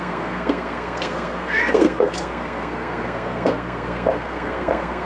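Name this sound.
cat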